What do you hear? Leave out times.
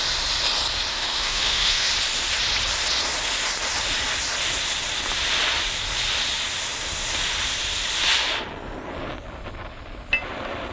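Oxy-acetylene cutting torch hissing as it heats and cuts into an aluminum rifle receiver.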